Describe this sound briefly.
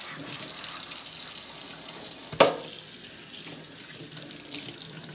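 Kitchen tap running into a stainless steel sink, the water splashing over a cast iron skillet as it is washed and rinsed under the stream.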